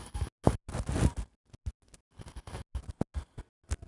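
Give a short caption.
Irregular rustling and scraping close to a phone's microphone, in uneven bursts with brief dead-silent gaps: handling noise from the phone held and worked by hand.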